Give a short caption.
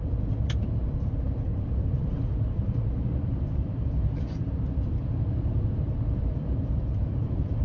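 Steady low rumble of road and engine noise from a car driving at high speed, heard from inside the cabin.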